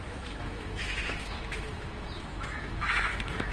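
Birds calling: one call about half a second in, then two longer calls near the end, over steady low background noise.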